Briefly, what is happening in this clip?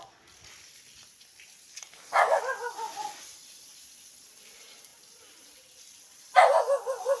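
A dog barking in short, sharp barks, singly and in quick runs of two or three, at irregular gaps.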